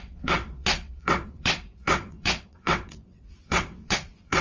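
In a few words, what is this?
hammer on anvil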